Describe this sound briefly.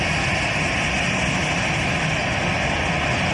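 Turbofan engines of a taxiing twin-jet airliner running steadily at low power, a loud even engine noise.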